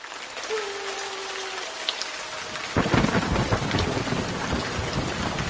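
Steady hiss of heavy rain, with a thunderclap breaking suddenly about two and a half seconds in and rumbling on.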